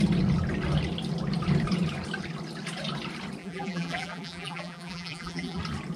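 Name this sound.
culvert drain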